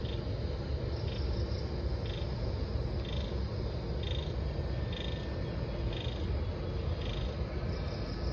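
A frog calling: short high chirps repeated about once a second, stopping near the end. A steady low rumble runs underneath.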